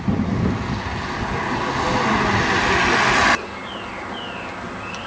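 A small bus pulling away and a car passing close, the engine and tyre noise swelling until it cuts off abruptly a little over halfway through. After that, a quieter background with birds chirping a few times.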